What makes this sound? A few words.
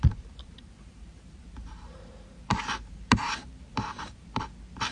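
tapping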